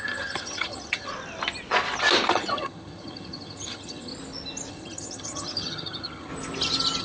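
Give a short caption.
Domestic chickens clucking.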